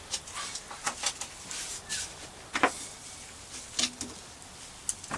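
Scattered light knocks and clatters of a folding table with tubular metal legs being lifted and folded, the sharpest knock about two and a half seconds in.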